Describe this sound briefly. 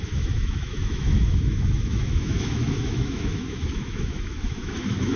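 Wind buffeting the microphone as a gusty low rumble, over surf washing against rocks.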